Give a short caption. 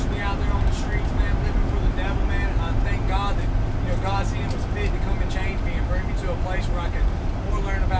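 Steady low rumble of a shuttle bus on the move, heard from inside the passenger cabin, with indistinct passenger voices over it.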